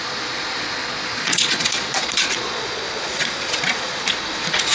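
A young hooded crow tapping and pecking its beak against a wooden board: a quick, irregular run of sharp taps starts about one and a half seconds in, with more scattered taps toward the end.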